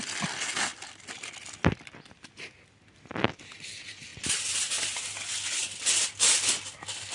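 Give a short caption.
Aluminium foil crinkling and rustling as a sheet is handled and smoothed flat by hand, in irregular bursts with a few soft thumps.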